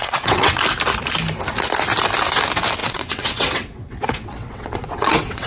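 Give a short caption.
Cardboard baseball-card hanger box being torn open by hand, with crackly crinkling of the packaging and a few sharp snaps of the cardboard.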